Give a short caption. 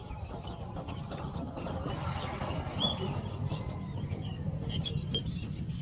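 Small birds chirping on and off.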